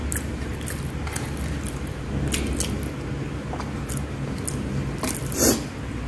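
Chewing with wet mouth clicks and smacks, then fingers tearing apart a piece of dried fish on a plate, with one louder crackle near the end.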